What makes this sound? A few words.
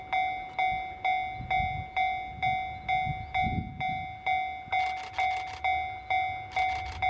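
freight train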